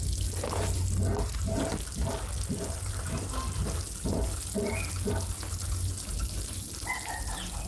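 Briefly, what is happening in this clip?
Water sprinkling from a plastic watering can's rose onto soil and young seedlings: a faint, steady spattering hiss.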